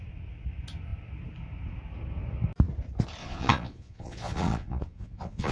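Scattered metallic clinks and rattles from a ratchet socket wrench and steel towbar brackets being handled, with a few louder clatters in the second half.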